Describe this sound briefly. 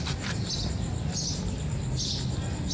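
Kittens meowing now and then.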